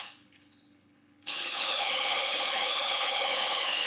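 Milwaukee M18 Fuel brushless hammer drill on second speed, driving a 1-inch bit into a 4x6 timber. After a short burst right at the start, the drill starts about one and a half seconds in and runs steadily under load, its whine sagging slightly as the bit bores deeper.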